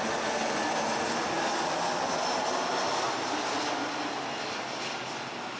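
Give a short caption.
Airbus A319 airliner's jet engines passing overhead on landing approach: a steady rushing jet noise with a faint high whine.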